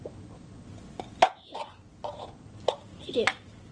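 Paper cup being punctured and handled: a few sharp clicks and taps as a hole is poked through the bottom of the cup, the loudest about one and a half seconds in, and a tap near the end as the cup is set down on a wooden table.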